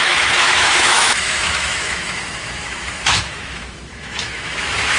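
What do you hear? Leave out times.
HO scale model freight train rolling past on sectional track: a steady, hissing rattle of the wheels on the rails.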